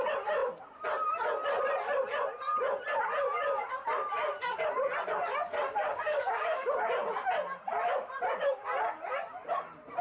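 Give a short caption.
A pack of hunting dogs yelping and barking together, many high voices overlapping without a break.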